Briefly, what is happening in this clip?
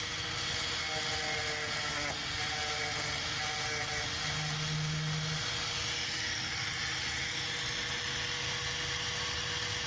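A handheld power tool runs steadily with a whine, cutting a rough hole in a C5 Corvette's composite rear body panel for a Z06-style brake vent.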